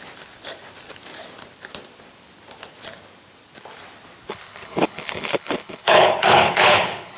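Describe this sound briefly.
Wooden pieces of a round-tenon joint rubbing and knocking against each other and the wooden bench. Faint rubbing and small clicks come first.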